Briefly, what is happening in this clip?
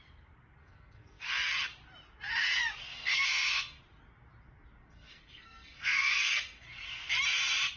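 Sulphur-crested cockatoo squawking.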